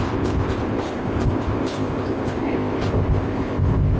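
Scattered light clicks of plastic pyramid and cube twisty puzzles being turned, over a steady low rumble.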